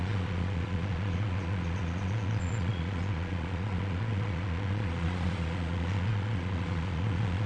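Steady low mechanical hum under an even hiss, unchanging, with no distinct events.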